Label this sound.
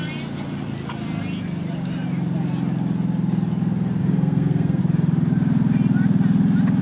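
vehicle engine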